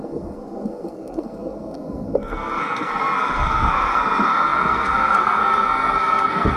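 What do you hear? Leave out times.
Underwater sound picked up by a submerged camera while snorkeling: muffled sloshing and low rumbling of moving water.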